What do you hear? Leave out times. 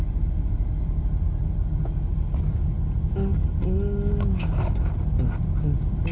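A vehicle engine idling: a steady low rumble inside the cab. Over it come scattered sharp clicks and rustles from a cardboard shipping box being handled and opened.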